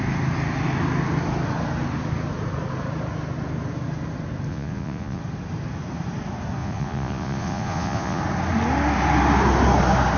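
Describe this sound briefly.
Road traffic noise.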